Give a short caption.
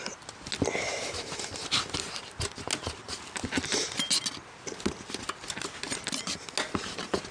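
A hand tool scraping and picking out soft, spongy sealant putty from around an RV water heater's frame: irregular short scrapes and sharp clicks, with no steady rhythm.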